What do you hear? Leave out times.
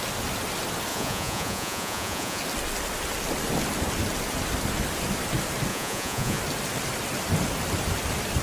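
Steady rain falling on a puddle and leaves, an even hiss throughout.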